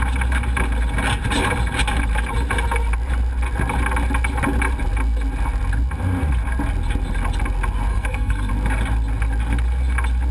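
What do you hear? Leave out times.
Off-road race vehicle's engine running hard at speed on a dirt track, with a steady low engine drone under the noise of tyres, gravel and dust, heard from outside on the hood.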